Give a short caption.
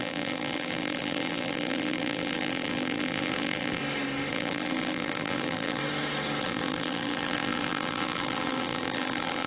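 Turbocharged diesel engine of a John Deere Pro Farm pulling tractor running hard under load while dragging the weight-transfer sled, its pitch wavering up and down.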